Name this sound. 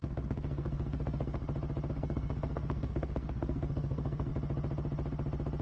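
motorcycle engine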